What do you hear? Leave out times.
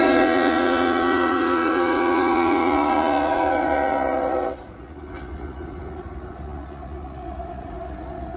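Diesel freight locomotive air horn sounding a chord of several notes: two long blasts.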